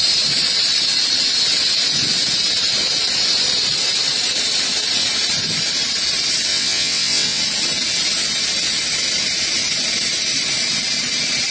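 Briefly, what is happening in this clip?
Multi-spindle CNC wood turning lathe running, its cutters shaving several spinning wood blanks at once: a loud, steady, high hiss of cutting with no let-up.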